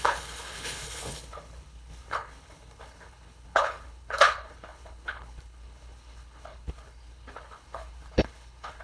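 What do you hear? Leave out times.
Kitchen clean-up at a sink: dishes and utensils knocking and clattering.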